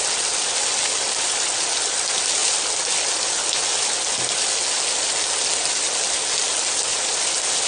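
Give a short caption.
Heavy rain falling in a steady, even hiss.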